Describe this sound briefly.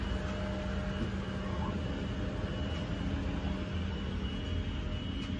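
Steady cabin hum and low rumble inside an Airbus A350-900, the air-conditioning and ventilation running, with a few faint held tones over it.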